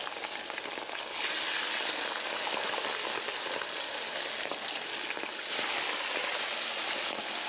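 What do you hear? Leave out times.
Raw chicken pieces frying in hot oil in a cast-iron kazan: a loud sizzle bursts up as the first piece goes in, with crackling and spitting, and flares again several times as more pieces are dropped in.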